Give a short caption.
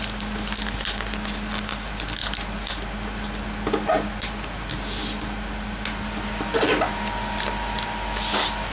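A sheet of origami paper being folded and creased by hand on a wooden table: irregular crinkles, rustles and light taps.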